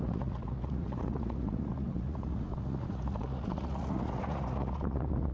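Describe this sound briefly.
Wind buffeting the microphone of a handlebar-mounted action camera on a bicycle in motion, with tyre and road rumble and scattered light clicks and rattles.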